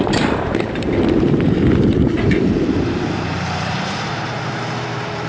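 Rumble and clatter of a quarry blast's rock and debris settling, with scattered knocks early on. About three seconds in it gives way to the steady running of a large wheel loader's diesel engine.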